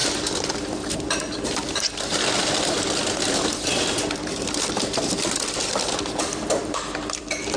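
Paper takeaway bags and food wrappers rustling and crinkling in irregular bursts as food is handled, over a steady low hum.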